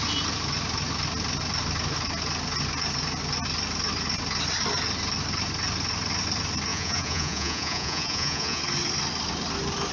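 Diesel engines of an asphalt paver and the dump truck tipping asphalt into it, running steadily.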